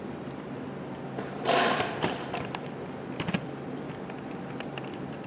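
Handling noise from a hand-held camera being carried: a brief rubbing rush about one and a half seconds in, then a few light clicks and knocks, over a steady low hum.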